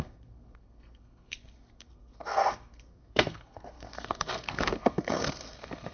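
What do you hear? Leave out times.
Foil wrappers of Panini Chronicles baseball card packs crinkling and tearing in repeated bursts, with sharp crackles, as packs are pulled from a hobby box, handled and torn open.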